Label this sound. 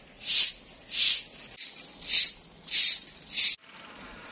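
broom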